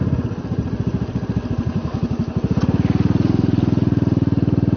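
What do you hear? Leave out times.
Small motorcycle engine running steadily while riding.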